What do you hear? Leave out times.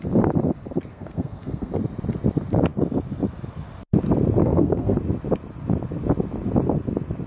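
Wind buffeting the camera microphone.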